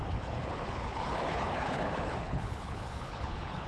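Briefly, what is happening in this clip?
Choppy waves breaking and washing against rocks, with wind buffeting the microphone.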